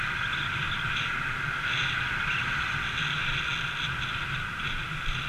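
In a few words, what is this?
wind noise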